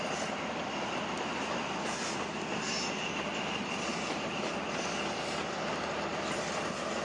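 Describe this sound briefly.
High Speed Train (HST) with Class 43 diesel power cars passing at speed.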